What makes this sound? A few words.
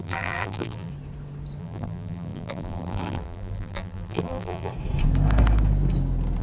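car engine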